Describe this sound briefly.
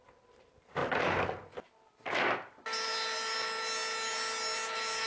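Two short wooden knocks as pallet boards are set down on a wooden workbench.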